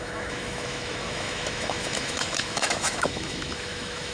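Quick run of footsteps: about half a dozen sharp footfalls in a second and a half, starting about one and a half seconds in, as a person runs up and goes down onto the grass.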